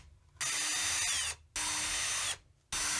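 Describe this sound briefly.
Cordless drill boring small 3.5 mm holes through a plastic project box at slow speed. It runs in four short bursts, each cut off sharply.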